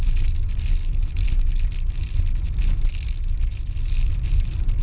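Car driving on a rough unpaved dirt road, heard from inside the cabin: a steady low engine and tyre rumble with small knocks from the uneven surface.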